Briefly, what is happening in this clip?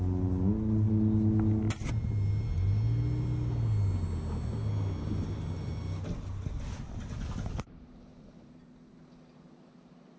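A 90-horsepower outboard motor running.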